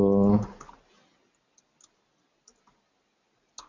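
A short held 'uh' from a voice near the start, then a few faint, scattered computer keyboard clicks as a password is typed.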